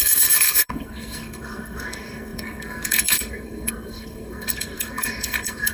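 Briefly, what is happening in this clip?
Rubber-gloved hands scrubbing a leather bag in soapy water.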